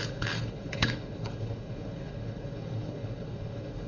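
Paper and cardstock being handled on a tabletop: a few short rustles and a light tap as stamped panels are slid into place on a card base, in the first second and a half. After that only a faint steady low hum remains.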